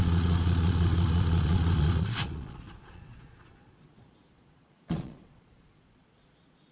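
Ram 2500's 6.7-litre Cummins inline-six diesel running loud and steady with its exhaust apparently fallen off, then shut off about two seconds in and dying away. A single thump about two and a half seconds later, a door closing.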